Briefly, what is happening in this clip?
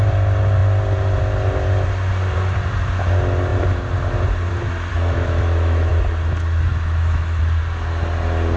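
Exhaust of a Ford Focus RS MK3's 2.3-litre turbocharged four-cylinder, heard from behind the rear bumper under hard acceleration: the engine pitch climbs through several gears, with a sharp crack at the gear changes.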